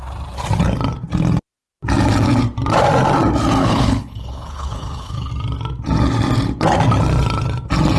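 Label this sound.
lion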